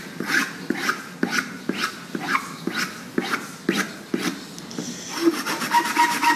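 A hand tool scraping and rubbing across a clay surface in short strokes, about two a second. After about five seconds a steady high tone joins the scraping.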